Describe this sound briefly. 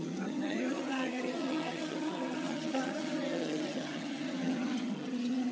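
Engines of several dirt-track race cars racing at once, their pitch rising and falling repeatedly as they accelerate, lift off and change gear through the corners.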